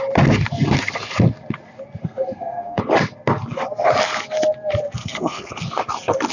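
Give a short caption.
Cardboard trading-card boxes handled on a tabletop: irregular knocks, taps and scrapes as the boxes are slid and set down.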